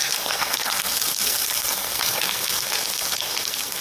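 Sabudana vada (sago and potato patties) sizzling in hot oil, a steady crackle with many small pops. The oil has been turned down to medium so the patties cook through to the centre.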